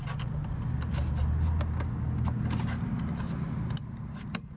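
Low motor-vehicle engine rumble that swells over the first couple of seconds and fades about four seconds in, with scattered light clicks and taps.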